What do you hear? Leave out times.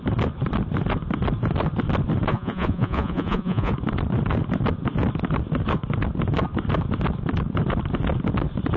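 Strong wind buffeting the microphone as a loud, steady low rumble, with many small clicks and knocks throughout.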